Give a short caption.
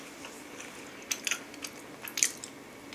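Close-miked pizza eating: biting into the crust and chewing, with frequent short crisp crunches and wet mouth clicks, over a steady low hum.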